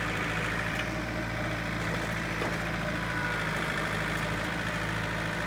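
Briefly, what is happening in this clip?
Tractor engine running steadily while plowing snow with a front loader blade.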